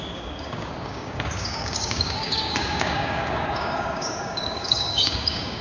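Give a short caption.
Basketball play on a hardwood court: a ball being dribbled and sneakers squeaking on the floor.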